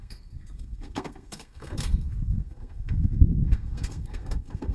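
Light metallic clinks and rattles of line hardware and cable being handled, over an uneven low rumble.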